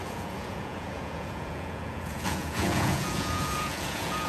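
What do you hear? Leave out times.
Bobcat compact track loader running with a disc mulcher on the front.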